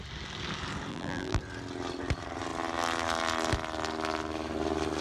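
Vintage propeller aircraft flying low over the airfield, their piston engines' drone building up and loudest in the second half, punctuated by four sharp, loud pyrotechnic bangs simulating anti-aircraft fire.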